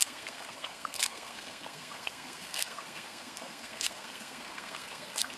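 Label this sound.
mortar and pestle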